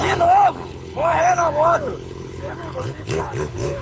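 Motorcycle engine idling steadily, with loud high-pitched voices over it. About three seconds in, the steady idle gives way to an uneven, wavering engine note.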